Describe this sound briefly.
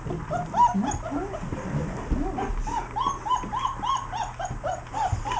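Four-week-old German Shepherd puppies whimpering.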